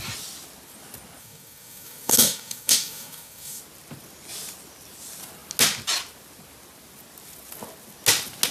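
Sharp clicks and knocks in pairs, roughly every three seconds, as green twine is whipped around a net's lead line with a plastic netting needle on a wooden table.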